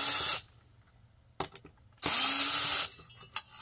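Cordless drill backing screws out of a step cover panel: two short runs, each about three-quarters of a second long, the first right at the start and the second about two seconds later, each spinning up at its start, with small clicks of handling in between.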